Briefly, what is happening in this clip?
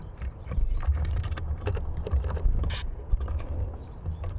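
Eurasian siskins feeding at a wooden bird table: many irregular sharp clicks and taps of beaks pecking seed and feet landing on the wood and the seed dish, over a steady low rumble.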